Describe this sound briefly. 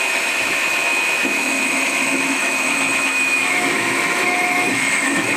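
Milling machine spindle running steadily with a high whine while a small drill bit in its chuck cuts starter holes in a metal block.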